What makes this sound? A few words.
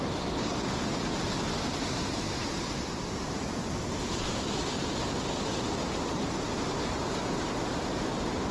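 ocean surf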